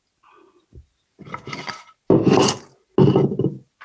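Small hand gouge cutting the inside of a wooden bowl: a few faint scrapes, then two louder cuts about a second apart in the second half.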